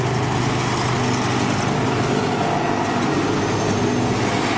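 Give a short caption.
New Holland FX60 forage harvester running under load, picking up and chopping grass for silage, a steady engine and machinery drone with a held whine on top.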